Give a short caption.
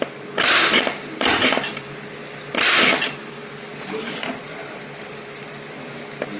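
Metal strut pieces clinking and clattering as they are handled, set down and lined up on a wooden workbench, in a handful of separate knocks with quiet gaps between, over a faint steady hum.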